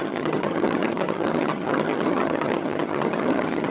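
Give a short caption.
Fireworks display going off in a dense, rapid barrage of bangs and crackling, with a few sharper bangs standing out above the steady crackle.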